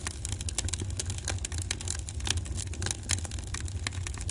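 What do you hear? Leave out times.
Fire crackling: a dense, irregular stream of sharp pops and snaps over a low steady rumble.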